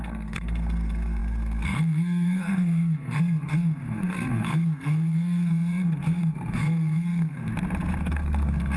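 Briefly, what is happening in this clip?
Small two-stroke petrol engine of an HPI Baja 5SC 1/5-scale RC truck, heard from a camera mounted on the truck.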